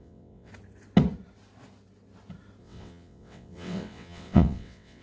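Two sharp knocks on a tabletop, about a second in and again near the end, with light rustling and small clicks between: a leather high-top sneaker being handled and set down on the table.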